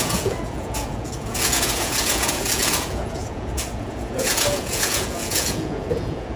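Railway station ambience: a steady low rumble with loud surges of hissing noise every two or three seconds.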